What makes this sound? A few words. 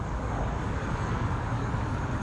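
motorcycle wind noise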